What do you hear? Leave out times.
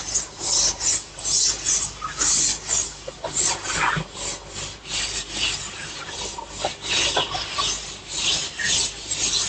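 A chalkboard duster rubbed across a chalkboard in quick, repeated scraping strokes as the board is wiped clean.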